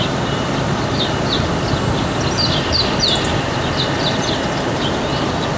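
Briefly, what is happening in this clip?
Small bird calling over and over.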